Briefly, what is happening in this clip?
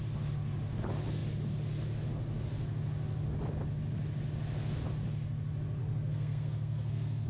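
Boat engine droning steadily while the boat runs through the sea, with waves washing and splashing along the hull and wind buffeting the microphone.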